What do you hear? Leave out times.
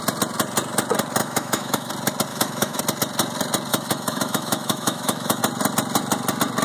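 The Hirth 246 cc two-stroke engine of a 1967 Boatel Ski-Bird 11 snowmobile idling with a rapid, even beat.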